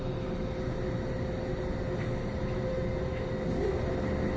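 MTR M-Train electric multiple unit standing at a platform with its doors open, its onboard equipment giving a steady hum with one clear constant tone over a low rumble.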